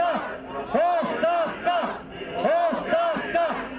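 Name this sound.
crowd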